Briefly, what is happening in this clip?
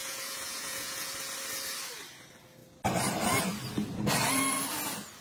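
A fast run of sharp knocks.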